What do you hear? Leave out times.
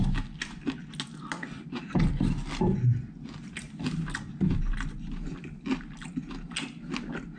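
Close, dense chewing and crunching of food, many sharp crisp crunches as a crispy fried cracker is bitten and chewed, with a few short low voice sounds in between.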